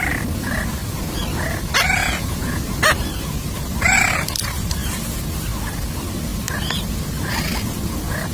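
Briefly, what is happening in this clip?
Short animal calls, a dozen or more, scattered irregularly over a steady low rumble.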